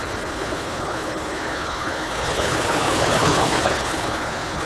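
The low-speed auxiliary electric cooling fans of a 1992 Mercedes 300E (W124) running steadily with the engine idling. They stay on continuously with the air conditioning on, as they should, rather than cycling on and off. The noise swells for a second or two in the middle.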